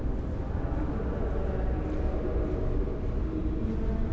Prol, C. Calz. de los Heroes, La Martinica, León, Gto., Mexico - Museo de Arte e Historia de Guanajuato, sala Luis García Guerrero.
An everyday day in the Luis García Guerrero room, of the Museum of Art and History of Guanajuato. People are heard walking past the current exhibit and commenting on it. Also one of the guides gives information to a group of visitors.
I made this recording on june 3rd, 2022, at 1:27 p.m.
I used a Tascam DR-05X with its built-in microphones and a Tascam WS-11 windshield.
Original Recording:
Type: Stereo
Un día cotidiano en la sala Luis García Guerrero, del Museo de Arte e Historia de Guanajuato. Se escucha la gente pasando por la exposición actual y comentando al respecto. También a uno de los guías dando información a un grupo de visitantes.
Esta grabación la hice el 3 de junio de 2022 a las 13:27 horas.
Guanajuato, México, 3 June 2022, 13:27